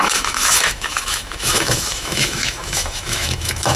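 A sheet of paper pattern being folded into pleats by hand: soft paper rustling with a few short crinkles, and one sharper paper rustle just before the end.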